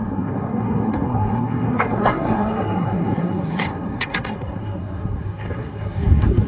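Boat motor running steadily, with a few sharp clicks and rattles in the middle and a low thump near the end.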